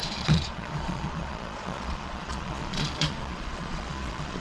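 Dispensing pump on a TotalBoat epoxy jug being pressed down to purge air from it, clacking twice about two and a half seconds apart; the first stroke comes with a brief hiss. A steady low rumble runs underneath.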